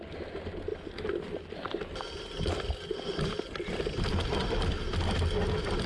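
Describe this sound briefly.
Gravel bike being ridden over loose gravel and dirt: steady tyre noise with rattles and knocks from the bike, and wind on the handlebar-mounted camera's microphone.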